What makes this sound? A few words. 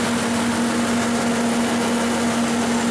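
generator engine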